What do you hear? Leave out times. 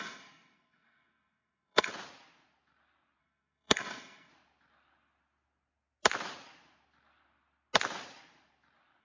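Masterpiece Arms MPA 30T 9mm pistol being fired.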